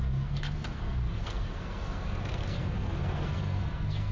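A motor vehicle running: a steady low rumble with a few faint clicks.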